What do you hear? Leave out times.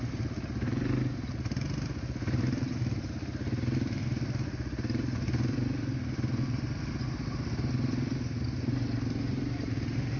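ATV engine running steadily while being ridden, a constant low drone that holds an even level throughout.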